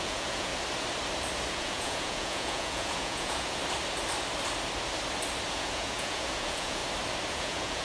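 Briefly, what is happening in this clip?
A steady rushing noise throughout.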